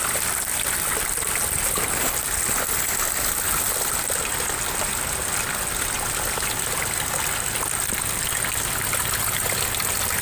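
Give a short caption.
Water trickling and splashing steadily as it runs out of the ends of hydroponic lettuce channels into a collecting gutter.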